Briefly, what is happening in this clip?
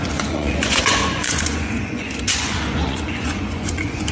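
Giant panda chewing raw pumpkin: a continuous run of irregular crunching and smacking bites, with a couple of brief pauses.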